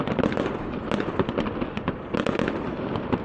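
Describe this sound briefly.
Fireworks display.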